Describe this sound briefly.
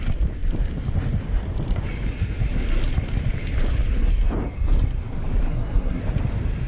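Mountain bike descending a dirt singletrack, heard on an action camera: wind buffeting the microphone and tyres rolling over dirt and rock, with frequent knocks and rattles from the bike over rough ground.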